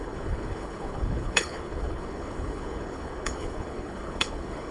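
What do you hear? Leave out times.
A metal spoon clinking against a ceramic plate as rice is scooped up.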